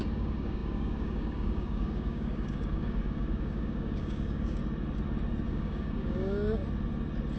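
Diesel engine idling with a steady low rumble, heard from inside a semi-truck's sleeper cab.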